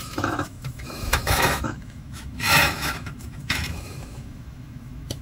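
Plastic model sprue being handled and turned in the fingers: a few faint plastic scrapes, with a couple of light clicks near the end.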